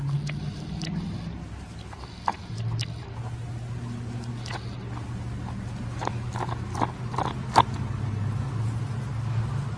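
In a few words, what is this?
puppy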